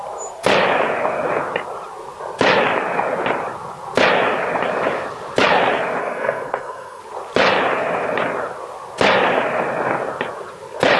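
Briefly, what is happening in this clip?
Fireworks display.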